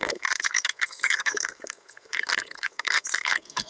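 Utility knife blade cutting and scraping through the side of a clear plastic jar, with irregular clicks and crackles from the plastic.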